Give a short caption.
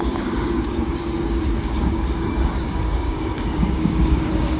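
Merseyrail Class 507 electric multiple unit approaching, its running noise and a steady hum growing louder as it nears. Birds chirp throughout most of it.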